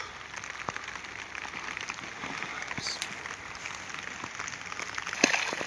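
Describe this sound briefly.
Dry reeds crackle and rustle as the angler crouches at the water's edge.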